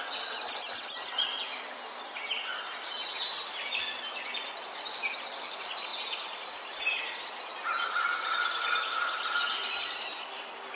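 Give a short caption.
A small songbird singing.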